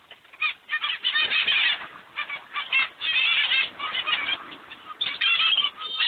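Zebra finches calling: clusters of rapid, short chirps with brief pauses between them, starting about half a second in.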